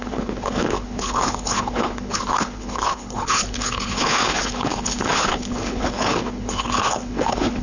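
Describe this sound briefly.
A person biting into and chewing a clump of freezer frost: many sharp, irregular, crisp crunches with wet chewing between them.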